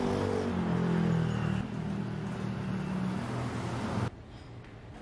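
A motor vehicle's engine passing on the street, its pitch dropping as it goes by and then holding steady over traffic noise. It cuts off abruptly a little past four seconds in, leaving quieter street background.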